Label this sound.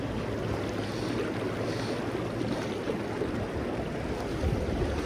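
river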